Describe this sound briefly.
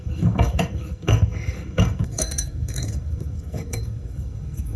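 Liquid dripping and trickling.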